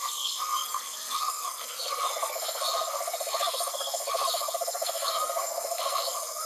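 Rainforest ambience: birds chirping, with one call repeating about every three-quarters of a second, and a fast pulsing trill joining in about two seconds in.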